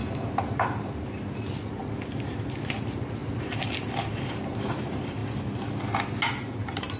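Metal wheel pizza cutter rolling through crisp stuffed parathas on a wooden board, with scattered clicks and knocks of the cutter against the board, the sharpest about a second in and about six seconds in.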